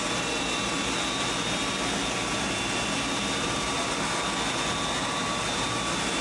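Doosan Mynx 5400 CNC vertical machining center running while its spindle head travels along the vertical axis. A steady machine hum with several faint, steady high whines.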